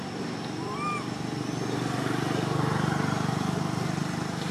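Motor vehicle passing, a low rumble that swells to a peak about two and a half seconds in and then fades. A single short squeak-like chirp is heard about half a second in.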